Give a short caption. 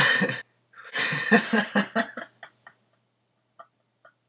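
Someone coughing in several short bursts, with quiet gaps between them.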